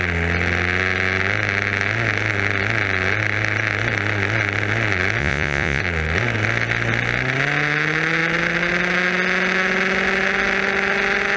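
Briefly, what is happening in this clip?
Radio-controlled buggy's motor and drivetrain running, heard from the car itself. The pitch dips and recovers with its speed.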